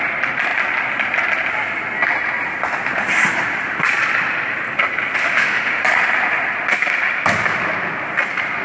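Ice hockey play: sharp clacks of sticks on the puck and ice, scattered irregularly, over a steady rink hum with voices in the background.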